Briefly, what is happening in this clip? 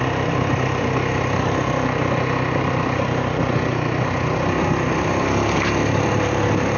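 A motor engine running steadily.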